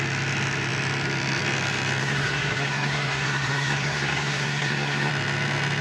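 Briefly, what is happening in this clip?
Engine of a side-by-side utility vehicle running steadily while it drives along a grassy track.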